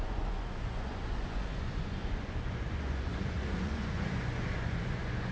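Steady low rumble of motor-vehicle engines and road traffic, with a constant low hum.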